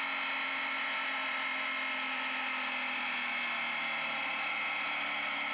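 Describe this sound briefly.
Suzuki Gladius 645 cc V-twin motorcycle engine running steadily on a downhill ride, its pitch drifting slowly up and down as the speed changes, heard from the rider's head-mounted camera.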